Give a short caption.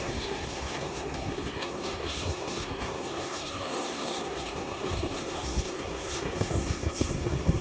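Kärcher electric pressure washer blasting a jet of water onto a pike to scale it: a steady hiss and spatter as the jet strikes the fish and the wooden board.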